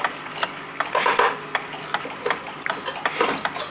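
Screwdriver undoing the screws that hold a clock movement in its case: scattered small clicks and short scrapes, the loudest click just over a second in.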